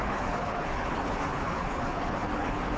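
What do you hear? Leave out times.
Steady background noise of road traffic, with a faint low hum.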